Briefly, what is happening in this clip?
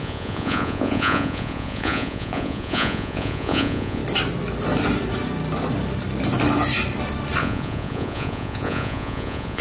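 A spatula stirring and scraping poha (flattened rice) in a stainless steel kadhai, in a string of short strokes over a steady sizzle.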